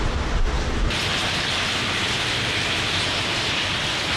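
Steady, even hiss of water running and splashing in a concrete storm drain. For the first second it is masked by a low rumble and a couple of knocks.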